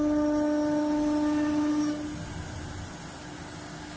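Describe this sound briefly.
The spindles of a four-spindle SA-1325W wood CNC router routing wood panels give off a steady high-pitched whine.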